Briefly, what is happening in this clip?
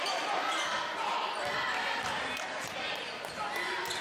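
Sounds of a basketball game in a gym: crowd chatter, a ball bouncing on the hardwood floor and players' footfalls.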